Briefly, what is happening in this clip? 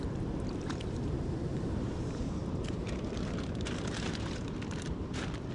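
Wind buffeting the microphone over the steady wash of surf on a rocky shore.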